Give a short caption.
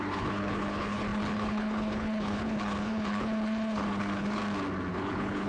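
Race car engine heard from inside the cockpit, running hard at steady high revs on a dirt oval, loud throughout.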